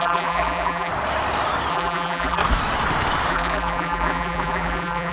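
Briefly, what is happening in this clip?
Electric RC rock crawler's motor and drivetrain whirring steadily while it crawls over rocks, with a steady high whine and a few faint ticks.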